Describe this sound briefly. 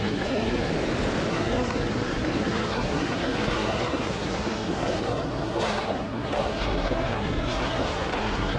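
Ocean surf: shallow water washing and swirling over a reef close to the camera, with waves breaking farther out, as a steady rush with a few louder splashes. Wind buffets the microphone.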